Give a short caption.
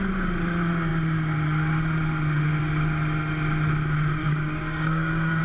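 BMW S1000RR inline-four engine running at speed on track.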